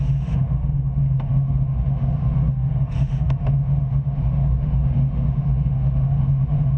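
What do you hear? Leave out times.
Steady, loud wind rumble on the microphone of a camera riding on a road bicycle at racing speed.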